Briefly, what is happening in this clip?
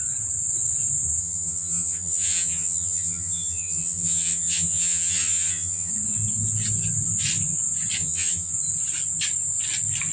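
An insect, such as a cricket or cicada, trilling steadily on one high pitch, with a low hum beneath and a few faint scattered clicks.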